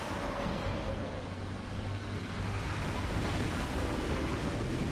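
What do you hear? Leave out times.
Airbus A330neo jet airliner's Rolls-Royce Trent 7000 engines as it touches down and rolls out on the runway.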